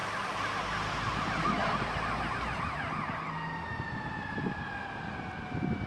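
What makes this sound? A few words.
fire truck siren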